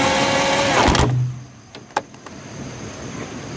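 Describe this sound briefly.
Small electric motor of a handheld power tool running in three bursts.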